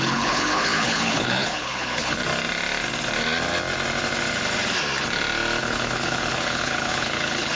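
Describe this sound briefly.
Two-stroke 100cc 2Fast-kitted Minarelli AM6 motard engine running on a roller dyno with a Derbi exhaust fitted. It holds fairly steady revs.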